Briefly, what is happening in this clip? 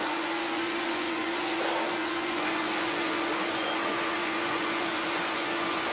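Automated sawmill machinery running: a steady rushing noise with a constant hum under it.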